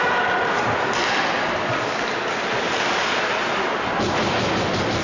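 Loud, steady din of an ice hockey game in an arena: crowd noise with skates scraping the ice and a few sharp clacks of sticks and puck.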